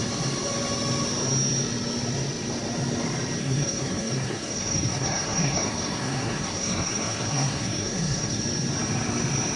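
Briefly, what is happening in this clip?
Friedrich Deckel FP 4 A tool milling machine running with a steady motor hum and whine.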